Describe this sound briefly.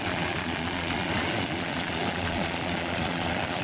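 Rain pattering steadily on a surface, with many fine drop clicks.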